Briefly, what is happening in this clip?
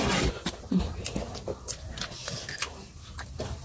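Close-up mukbang eating sounds: wet chewing and lip smacks over chicken liver and gizzard adobo with rice, eaten by hand.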